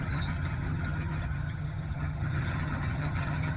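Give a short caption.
Bulldozer's diesel engine running steadily with a deep drone.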